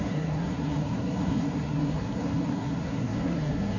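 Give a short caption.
A tour boat's engine running steadily underway, heard from on board: an even, unchanging drone.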